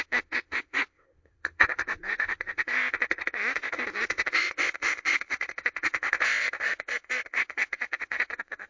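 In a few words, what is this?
duck call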